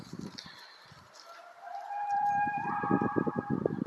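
A long, drawn-out animal-like cry, held on one pitch and then stepping up higher partway through, over a rough low rumbling. It sounds like a large animal calling, but its source is unidentified.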